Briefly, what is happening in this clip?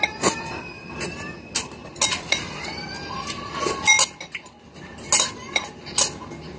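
Eating utensils clinking irregularly against a ceramic bowl of noodles, a dozen or so sharp clinks, with slurping and chewing noises between them.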